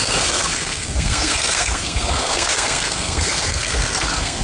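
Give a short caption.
Wind buffeting the microphone in uneven gusts, over the steady rush of small waves lapping on a choppy lake.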